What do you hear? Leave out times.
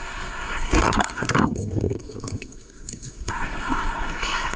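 Sea water splashing and sloshing close to the microphone.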